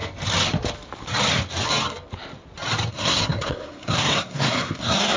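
Sharp one-man crosscut saw cutting a log on a sawbuck, rasping in even strokes about twice a second.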